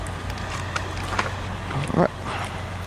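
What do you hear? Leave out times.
Fire truck siren holding a steady pitch.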